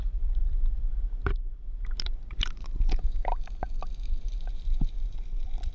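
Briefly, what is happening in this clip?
An action camera underwater: a muffled water sound with a low rumble and scattered sharp clicks and knocks.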